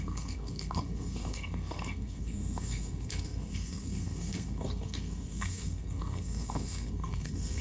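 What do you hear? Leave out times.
A cat eating wet paté cat food from a bowl: faint, irregular chewing and lapping clicks, with a few sharper ticks scattered through.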